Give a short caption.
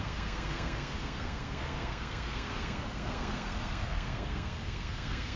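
Steady rush of Seljalandsfoss waterfall, an even, unbroken roar of falling water.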